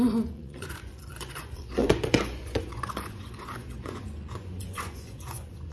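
Crisp, crunchy chewing of raw green mango close to the microphone. A loud crunching bite comes about two seconds in, followed by steady smaller crunches as it is chewed.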